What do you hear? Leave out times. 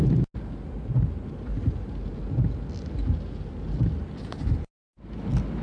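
A car driving on a wet road in rain: a steady low rumble of road and wind noise.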